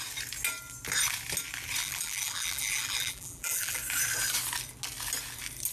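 Spatula scraping and clinking against a stainless steel pan as whole spices are stirred while roasting, the seeds and dried chillies rustling and rattling across the metal in uneven, repeated clicks.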